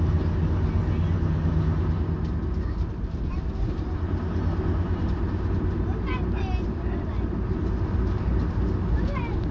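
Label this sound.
bus engine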